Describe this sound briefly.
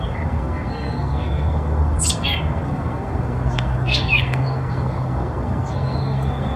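Small birds chirping in trees.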